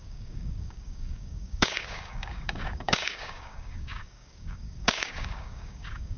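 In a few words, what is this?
rifle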